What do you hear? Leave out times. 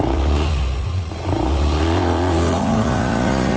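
Yamaha Aerox 155's single-cylinder scooter engine revved with the CVT cover off, turning the newly fitted Pitsbike pulley set, drive belt and Daytona clutch.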